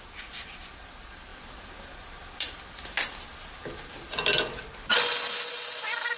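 Light clicks and taps of a plastic cutting-oil squeeze bottle being used and set down at a drill press vise. About five seconds in there is a sharper click, after which a faint steady hum is heard.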